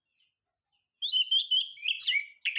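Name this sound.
thrush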